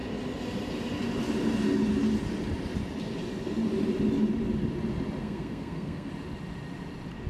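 Aeroexpress ЭШ2 (Stadler KISS) double-deck electric multiple unit running past the platform, a steady rumble with a low electric hum that swells about one and a half seconds in and slowly fades toward the end.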